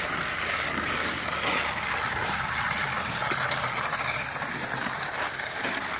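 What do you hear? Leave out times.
Drift trike rolling and sliding over snow-covered ice, its PVC-sleeved rear wheels and knobby front tyre making a steady scraping hiss.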